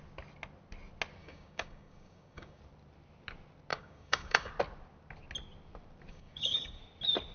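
Scattered small clicks and taps of a 3/16 Allen key working the bolts of a plastic speaker pod, with two short high squeaks near the end as the plastic pod is pressed and handled.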